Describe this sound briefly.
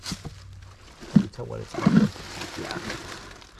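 Dry leaf litter and soil rustling and scraping under hands digging beside a rock.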